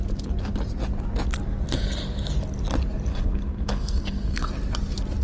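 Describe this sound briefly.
Close-miked chewing and mouth sounds of a person eating rice and curry by hand, with many short sharp clicks and crunches, plus the squish of fingers mixing food on a steel plate.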